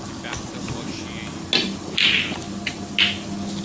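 Snooker balls clicking: a sharp click of the cue tip striking the cue ball, then two more clicks of balls colliding, half a second and about a second and a half later.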